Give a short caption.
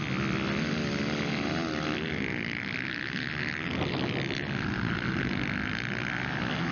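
Several 230 cc motocross bikes running and revving on the track, their engine pitch rising and falling as the riders work the throttle through the corners.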